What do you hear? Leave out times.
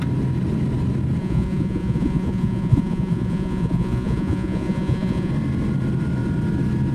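Boeing 777-200 jet engines and airframe heard from inside the cabin during the takeoff roll, a loud steady roar with a thin high whine running through it, as the airliner accelerates and lifts off.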